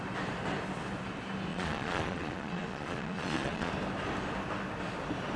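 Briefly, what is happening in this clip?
R142 subway train running through a tunnel, heard from inside the front car: a steady rumble of wheels on rail under a low steady hum, with a few sharp clacks from the track.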